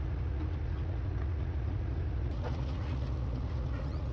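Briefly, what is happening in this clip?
Tractor diesel engine running steadily as it pulls a cup-belt potato planter, with light clicking and rattling from the planter.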